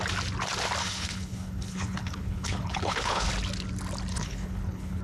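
Water splashing and sloshing in two bursts of about a second each, over a steady low hum from the boat's motor.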